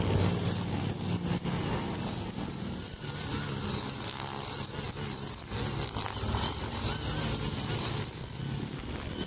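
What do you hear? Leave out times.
Four-stroke brush cutter engine, a Honda GX35, running steadily while its nylon line cuts grass and weeds along a road curb. Road traffic passes alongside.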